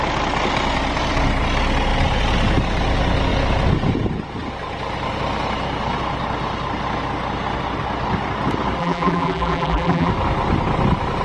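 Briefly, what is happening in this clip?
Scania R410 truck's 13-litre straight-six diesel idling steadily.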